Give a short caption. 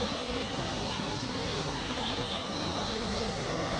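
Small waterfall pouring over rock ledges into a stream pool: a steady, unbroken rushing of water.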